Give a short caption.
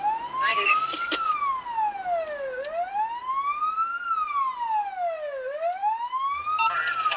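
Emergency vehicle siren in wail mode.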